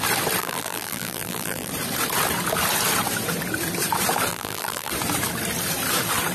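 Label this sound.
sand in water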